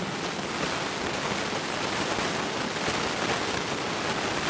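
Steady, even rushing noise with no speech: the background noise of the room as picked up through the microphone.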